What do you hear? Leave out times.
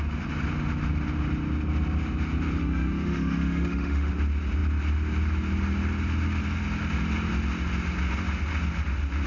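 Race car engine heard onboard at track speed, with a steady rush of wind and road noise.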